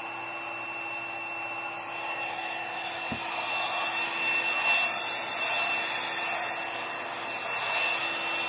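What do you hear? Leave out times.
Handheld hair dryer running steadily, blowing wet acrylic pour paint across a canvas.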